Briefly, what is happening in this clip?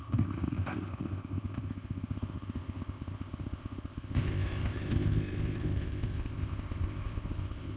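Yamaha TT-R125 dirt bike's single-cylinder four-stroke engine running close to the microphone.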